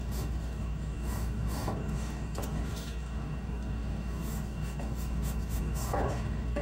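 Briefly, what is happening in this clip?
Chef's knife finely chopping fresh ginger on a wooden cutting board: faint scraping and scattered light taps.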